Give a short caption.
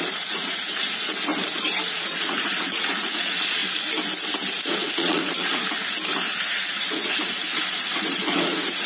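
Sliced onions sizzling in hot mustard oil in a kadhai, with a metal spatula scraping and knocking against the pan as they are stirred.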